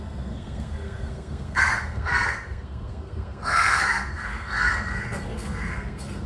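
Crow cawing: about five caws in quick succession, beginning about one and a half seconds in, the middle one the longest.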